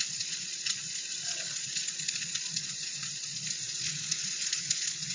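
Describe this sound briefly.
Steady sizzling of scrambled egg frying in oil in a kadai, with scattered faint ticks as cooked rice is added by hand.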